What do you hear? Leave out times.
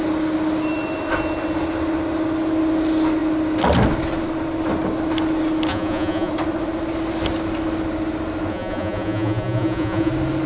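Kintetsu 1810 series electric train heard from inside the car as it pulls away from a station after its doors have closed.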